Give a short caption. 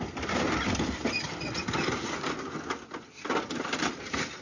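Hydraulic excavator bucket crushing a rusted classic car body.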